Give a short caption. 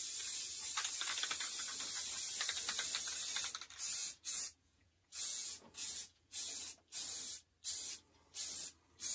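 Aerosol spray paint can hissing as model railroad track is painted: a few sprays with short breaks.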